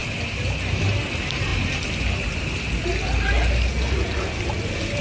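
Heavy rain falling onto standing floodwater, a steady splashing patter, with one sharp tick about a second in.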